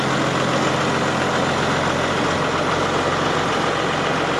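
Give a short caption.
New Holland TM120 tractor's diesel engine idling steadily.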